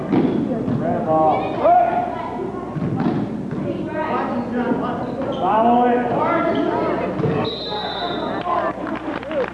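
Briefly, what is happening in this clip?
Basketball game in a gym: the ball bouncing on the hardwood floor amid spectators' voices and shouts.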